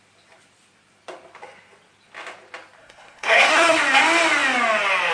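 A few light plastic clicks as the small upholstery nozzle is fitted to a CLEANmaxx cordless cyclone handheld vacuum. About three and a half seconds in, its motor switches on with a rising whine that wavers briefly and then runs on, its pitch slowly sinking.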